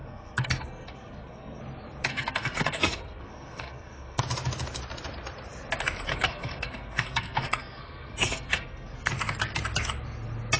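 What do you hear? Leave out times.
Typing on a computer keyboard.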